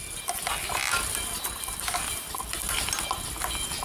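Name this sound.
clicks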